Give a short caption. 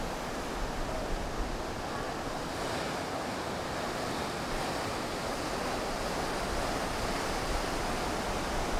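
Ocean surf.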